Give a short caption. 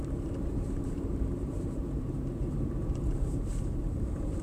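A car's engine and tyre noise, heard from inside the cabin while driving: a steady low rumble whose engine note drifts gently up and down.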